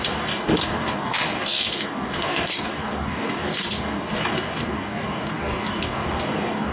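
Ratchet wrench clicking in short irregular runs as it spins a brake pad retaining pin down into a motorcycle rear brake caliper. The clicks are loudest and closest together in the first half, then thin out to a few single clicks.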